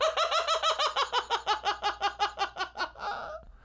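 A man laughing hard and high-pitched in a rapid run of ha-ha bursts, about seven a second, that trails off near the end.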